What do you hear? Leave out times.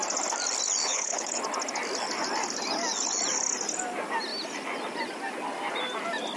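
A large flock of birds calling over one another, many short calls at once.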